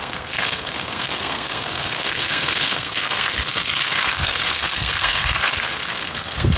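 Water spraying from a hose, a steady hiss that swells in the middle. A few low bumps come in the second half.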